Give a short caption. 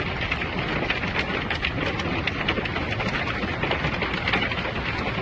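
Heavy hail and rain coming down: a steady rush of falling water dotted with many sharp ticks of hailstones striking.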